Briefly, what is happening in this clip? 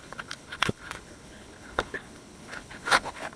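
Kitchen knife scraping the seeds and pith out of hollowed green bell peppers.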